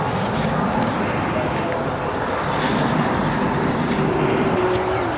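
Morakniv 106 sloyd knife slicing thin shavings from the handle of an alder spatula, short hissing cuts heard most clearly around the middle. A steady engine drone runs underneath, its hum dropping in pitch near the end.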